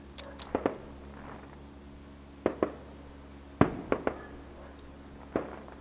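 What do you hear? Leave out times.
Aerial fireworks bursting.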